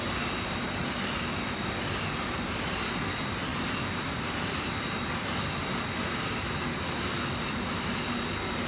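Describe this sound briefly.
Paper gravure printing machine running: a loud, steady mechanical drone with a constant low hum and a high whine, over a faint regular pulsing as the paper web runs through the rollers.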